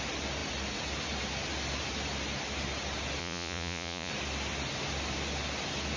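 Steady rushing noise with a low rumble underneath that wavers now and then.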